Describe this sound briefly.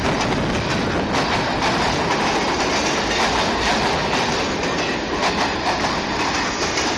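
Freight train cars rolling past at close range, steel wheels on the rails making a loud, steady noise throughout.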